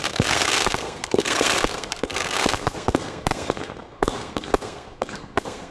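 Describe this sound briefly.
Standard Fireworks Oblivion 120-shot single-ignition firework cake firing: a rapid string of shots, one tube after another.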